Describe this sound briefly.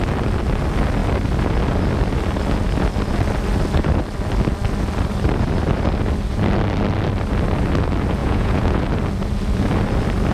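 3DR Solo quadcopter's electric motors and propellers running steadily in flight, heard up close from the camera it carries.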